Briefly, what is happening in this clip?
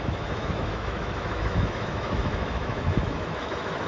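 John Deere 8850 tractor's V8 diesel engine idling steadily.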